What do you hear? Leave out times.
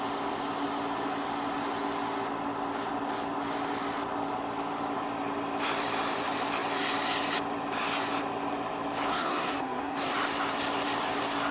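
Airbrush hissing as it sprays paint onto a plastic model kit, cutting out briefly several times between passes. Under it runs the steady hum of a spray booth's extractor fan.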